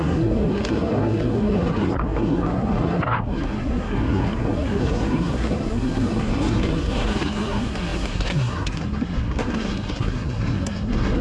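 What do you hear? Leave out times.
Wind buffeting the camera's microphone on a fast mountain-bike descent, a steady loud rush, with the Fezzari La Sal Peak's tyres rolling over the dirt trail and scattered clicks and knocks from the bike over bumps.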